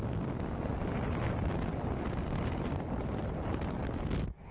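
Wind rushing and buffeting the microphone held at the open window of a car driving at speed, mixed with road noise. It cuts off suddenly about four and a half seconds in.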